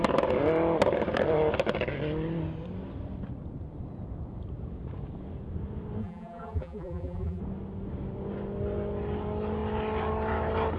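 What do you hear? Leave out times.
Suzuki Swift Maxi Class rally car engine running hard on a gravel stage.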